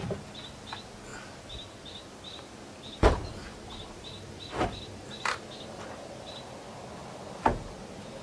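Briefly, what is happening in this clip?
Hammer blows and knocks on wooden roof framing: a quick run of strikes.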